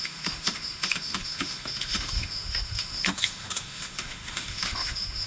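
Spoons and forks clicking and scraping on plastic plates during a meal, a string of short sharp clinks. Behind them an insect chirps in steady high pulses, about six a second, and pauses for a moment past the middle.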